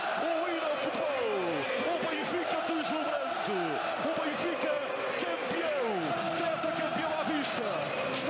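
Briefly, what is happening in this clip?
A large football stadium crowd cheering and singing in celebration of a goal, many voices overlapping with shouts that fall in pitch.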